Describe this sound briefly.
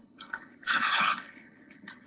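A metal spoon stirring thick chickpea curry in a stainless steel saucepan: wet squelching and scraping strokes at an uneven pace.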